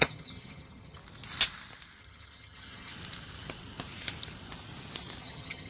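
Wood fire burning: a steady crackling hiss with scattered small ticks, and two loud pops about half a second and one and a half seconds in.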